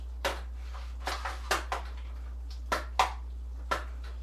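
A metal spoon clinking and scraping against a skillet and a metal baking pan while sauce is spooned into the pan: about eight uneven clinks, over a steady low hum.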